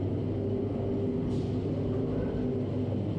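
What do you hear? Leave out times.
Dark-ride ghost train car running along its track with a loud, steady rumble, with a few sharp knocks along the way.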